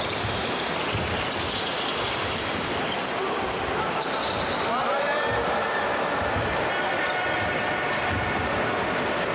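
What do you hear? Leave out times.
Basketball bouncing repeatedly on a hardwood court during play, with players' voices calling out in a large hall.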